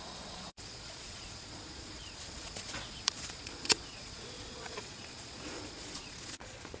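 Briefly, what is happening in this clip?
Five-week-old Border Collie puppies moving about: faint scattered ticks and taps, with a couple of brief soft squeaks.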